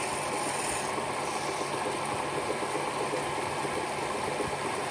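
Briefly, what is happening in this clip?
Hand chisel cutting a wooden spindle turning on a wood lathe: a steady rasping scrape over the lathe's steady hum.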